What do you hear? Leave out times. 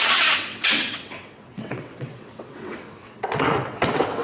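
Cordless drill/driver driving a screw through a plastic wall-mount bracket in several stop-start runs.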